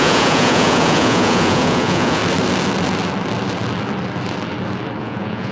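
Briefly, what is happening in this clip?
Eurofighter Typhoon's two EJ200 turbofans in full afterburner as the jet climbs away after takeoff.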